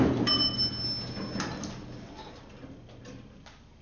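Older Lancaster hydraulic elevator's arrival bell ringing once, a clear tone held for about a second, just after the call button is pressed. The car doors slide open with a fading rumble.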